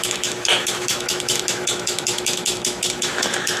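A LipSense liquid lip colour tube being shaken by hand, making a fast, even rattle of about eight clicks a second over a faint steady hum. The shaking mixes the colour particles back through the alcohol they are suspended in before application.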